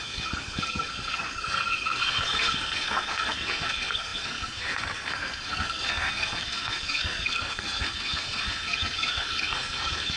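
Spinning reel being cranked quickly to wind in line, giving a steady high whine over fine ticking.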